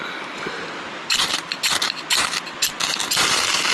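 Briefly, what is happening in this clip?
Ferro rod scraped hard with the squared-off spine of a survival knife, throwing sparks.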